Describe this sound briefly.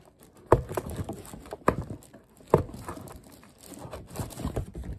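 Cardboard toy packaging being handled and pulled apart: irregular knocks, taps and rustles.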